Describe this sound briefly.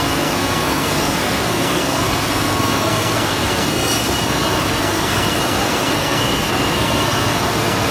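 Steady hum and hiss of running factory machinery, with a faint high whine that comes and goes.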